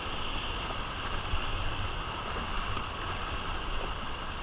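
Whitewater rapids rushing and splashing around an inflatable raft: a steady, even rush of water, with low rumbling buffets on the microphone.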